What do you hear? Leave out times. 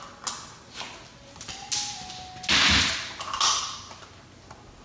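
German Shepherd puppy pawing and batting an ice cube across a hardwood floor: scattered taps and clicks of the ice and its claws on the wood.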